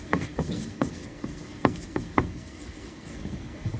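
Marker writing on a whiteboard: a quick, irregular run of short taps and scratching strokes, thinning out in the second half.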